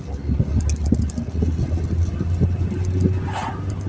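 Steady low drone of a car's engine and tyres heard from inside the cabin while driving, with scattered light ticks and knocks over it.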